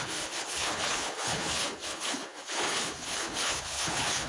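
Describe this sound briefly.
A stiff stick broom scrubbing back and forth across a soap-lathered door.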